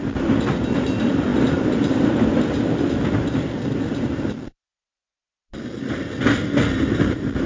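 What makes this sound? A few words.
subway train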